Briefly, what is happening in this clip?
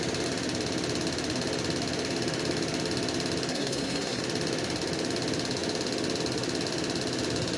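A steady mechanical hum, unchanging throughout, with a faint high whine running through it.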